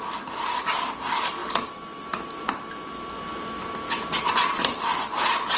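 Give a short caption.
Stainless steel spaetzle maker: the batter-filled hopper scraping back and forth across the perforated metal plate, pressing dough through the holes into boiling water.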